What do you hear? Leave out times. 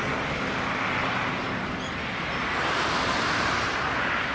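Outdoor ambience.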